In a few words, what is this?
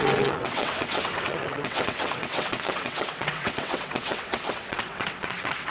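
gunfire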